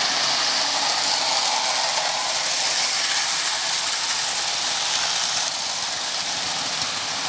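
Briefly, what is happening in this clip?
Lionel and Marx O-gauge electric toy trains running on tubular three-rail tinplate track: a steady mix of motor hum and metal wheels clattering on the rails, swelling a little as trains pass.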